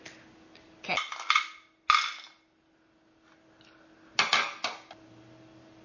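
ChapStick lip balm tubes clattering against each other and the side of a ceramic bowl as a hand picks through them, in short spells of clicks about a second in, at two seconds and again near four and a half seconds. A faint steady hum runs underneath.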